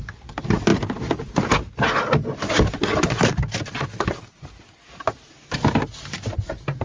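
Irregular knocks, clicks and rustling from the stowed jack and its plastic cover being handled, with short quieter gaps partway through and near the end.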